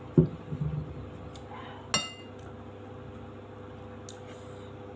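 A cup set down on a wooden table with a dull thump, then about two seconds in a ringing clink of metal cutlery striking a glass plate.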